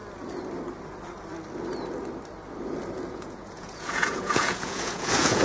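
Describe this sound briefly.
A flying insect buzzing close by, its hum swelling and fading several times as it moves about.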